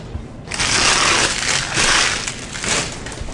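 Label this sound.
card packaging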